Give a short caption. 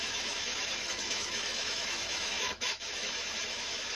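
Steady hiss.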